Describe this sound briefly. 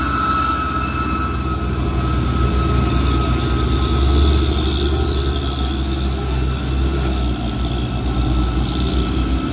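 Heavy truck diesel engine running slowly, low and steady, with a steady high whine over it.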